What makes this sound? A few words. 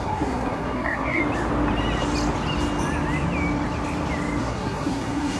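birds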